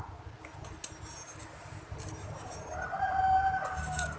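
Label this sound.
rooster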